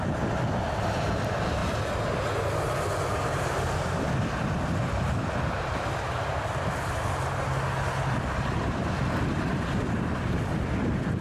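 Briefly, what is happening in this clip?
Interstate highway traffic passing steadily, with wind buffeting the microphone.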